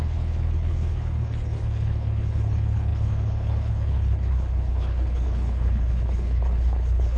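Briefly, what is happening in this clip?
Cessna 172R's four-cylinder Lycoming engine and propeller running, heard inside the cabin as a loud steady drone.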